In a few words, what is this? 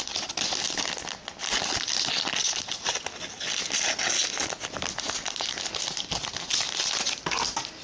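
foil wrapper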